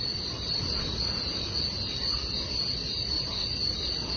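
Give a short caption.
Savannah nature ambience: a steady high-pitched chorus of insects such as crickets, over a low steady noise.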